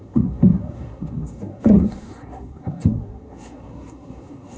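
Canvas wall panel knocking and rubbing against a wall while it is being handled into place: about five dull knocks at irregular intervals, the loudest about two seconds in.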